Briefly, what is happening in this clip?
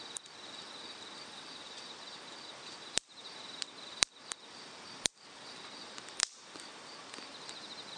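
Cedar firewood burning in an open fire pit, crackling with frequent sharp pops at irregular intervals. Behind it runs the steady rush of a mountain stream and a high, pulsing insect chirp.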